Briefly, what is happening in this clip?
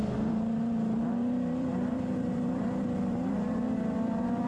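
Twin-turbo Ford Coyote V8 in a race-built F-150 truck. The revs fall and hold low and steady.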